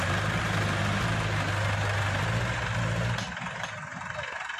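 Sonalika tractor's diesel engine running loud and steady under load as the tractor works its way out of deep mud. About three and a half seconds in, the engine sound drops away sharply.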